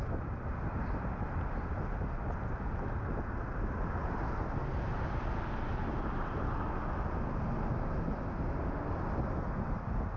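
Steady rumble and road noise of a vehicle driving at speed on the highway.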